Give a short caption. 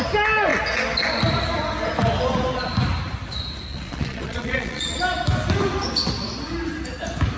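Basketball game in a large gym: a ball bouncing on the hardwood court in scattered sharp knocks, with players' and spectators' voices carrying and echoing in the hall.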